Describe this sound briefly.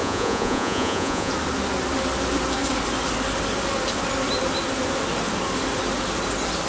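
Honeybees buzzing faintly around an open hive and a bee-covered brood frame: a soft, steady hum.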